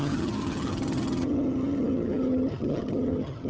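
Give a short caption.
2015 KTM 300 EXC two-stroke enduro engine being ridden on a rocky woodland trail, revving up and down constantly as the throttle is worked.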